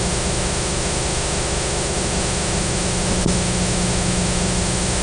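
Steady hiss of static with a low electrical hum from the soundtrack of a 1996 videotape recording, with no other sound over it; a single faint click comes about three seconds in.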